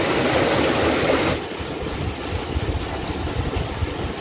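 Water gushing from a tubewell's outlet pipe and splashing into a concrete tank, a steady rush. It cuts off abruptly about one and a half seconds in, leaving a quieter, unsteady low rumble.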